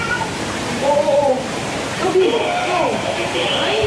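Indistinct voices of several people talking in the background, some of them higher-pitched and rising and falling in pitch.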